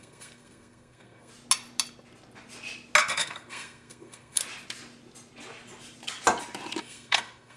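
Stainless steel bowl and kitchen utensils clinking and knocking against a pan in a string of separate sharp strikes, the loudest about six and a half seconds in, over a faint steady low hum.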